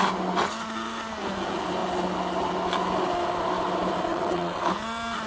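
Electric kitchen blender running steadily as it blends cassava leaves, a steady motor hum whose pitch wavers briefly about four and a half seconds in.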